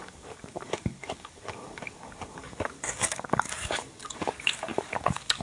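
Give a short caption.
Close-miked eating of dragon fruit.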